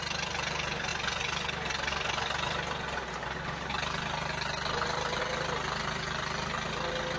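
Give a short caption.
Yanmar 1145 tractor's diesel engine running steadily while the tractor pulls a five-shank subsoiler through the soil.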